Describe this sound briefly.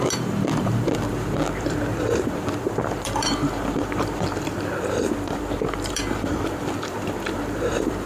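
A metal spoon clinks and scrapes against a ceramic bowl of bakso meatball soup again and again, with chewing close to a clip-on microphone.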